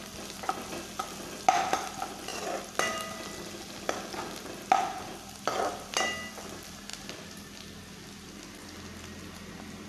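A steel spoon scrapes and knocks against a steel kadhai, stirring onions, peanuts, curry leaves and mustard seeds frying in oil, over a steady sizzle, with brief metallic rings on some strokes. The stirring stops about six and a half seconds in, leaving only the sizzle.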